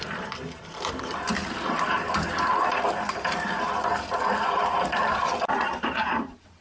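Hand-cranked Universal No. 1 food chopper grinding zucchini: the cutter crushes the vegetable as the crank turns, with scattered clicks from the mechanism. It stops abruptly near the end.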